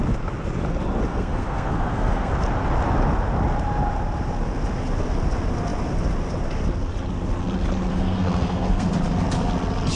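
Steady rumbling wind noise on the microphone of a GoPro carried by a runner, with sharp short ticks starting near the end.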